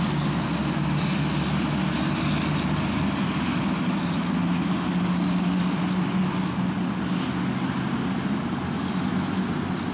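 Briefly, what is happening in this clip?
Garbage truck engines running on the road amid traffic: a steady low engine drone that swells several times.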